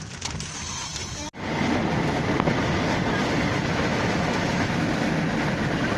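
Steady road and wind noise of a vehicle driving in the rain, heard from inside. After a cut about one and a half seconds in, it becomes much louder and fuller.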